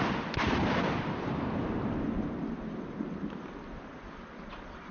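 Shotgun fired twice in quick succession, the two blasts less than a second apart, the second about half a second in, both echoing and fading away over the next few seconds.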